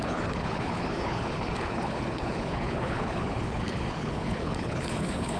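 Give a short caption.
Steady rain and wind noise outdoors, a low even rumble with scattered light ticks of raindrops.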